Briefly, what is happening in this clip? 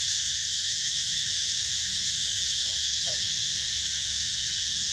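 Steady chorus of insects: a continuous high-pitched buzz that holds the same level throughout, over a faint low rumble.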